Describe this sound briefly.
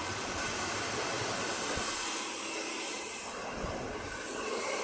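Handheld hot-air blower running, blowing onto a tablet's battery pack.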